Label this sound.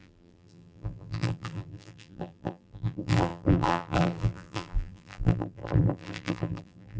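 electric screwdriver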